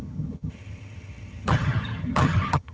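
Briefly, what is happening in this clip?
Basketballs dribbled on a hard court during a crossover ball-handling drill.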